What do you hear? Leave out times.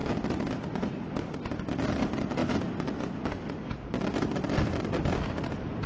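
Daytime fireworks display.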